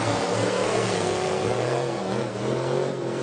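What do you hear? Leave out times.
Several dirt-track racing pickup trucks' engines running hard around the oval. Their pitch rises and falls over and over as the trucks accelerate and lift through the turns, several engines overlapping.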